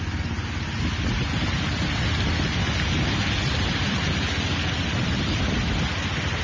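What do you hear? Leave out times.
Steady rushing noise of a rainstorm with vehicles driving through floodwater.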